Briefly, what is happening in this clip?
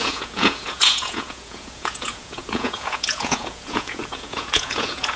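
A person biting into and chewing crispy Parmesan-crusted fried chicken, with irregular crunches of the coating.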